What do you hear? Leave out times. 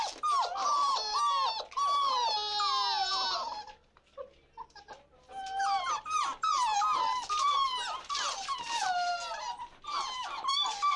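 Several chocolate Labrador puppies whining and squealing at once, overlapping high-pitched cries that waver up and down.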